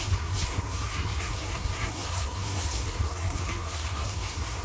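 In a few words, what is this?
kettle corn stirring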